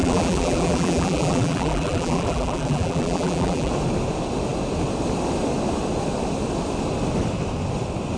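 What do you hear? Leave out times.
Wind rushing over the microphone, mixed with a snowboard sliding and scraping over groomed snow.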